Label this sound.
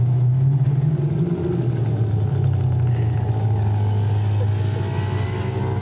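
engine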